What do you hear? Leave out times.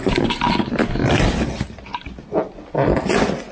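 Clear plastic stretch wrap being cut and torn off a cardboard box by hand, in loud crinkling rustles.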